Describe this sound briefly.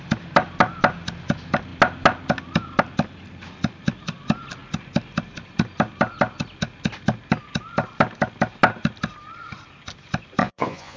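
Cleaver chopping red chilies on a thick wooden board.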